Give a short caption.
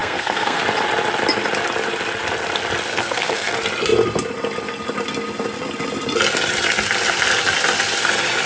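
A short tap of a wooden spatula on the pot.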